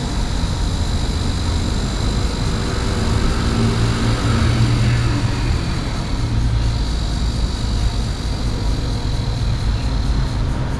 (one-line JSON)
{"title": "舊社公園, Zhongli Dist., Taoyuan City - Small park", "date": "2017-07-28 07:53:00", "description": "in the Park, Cicada cry, birds sound, traffic sound, ambulance", "latitude": "24.95", "longitude": "121.22", "altitude": "135", "timezone": "Asia/Taipei"}